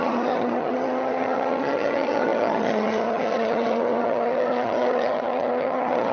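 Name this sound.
race car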